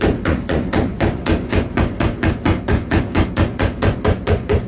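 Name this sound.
hammer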